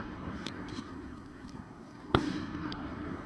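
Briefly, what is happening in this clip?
Aerial fireworks shells bursting overhead.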